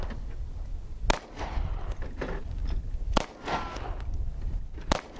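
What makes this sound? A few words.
pistol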